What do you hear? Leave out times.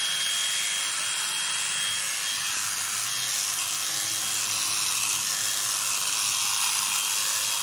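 Honda HHH 36 AXB 36-volt cordless hedge trimmer running steadily, its reciprocating blades cutting into the hedge: an even hiss with a thin, steady high whine.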